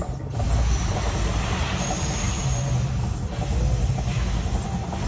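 Mirage volcano show erupting: a deep, continuous rumble as gas fire jets burst on the volcano and across the lagoon, growing louder just before half a second in.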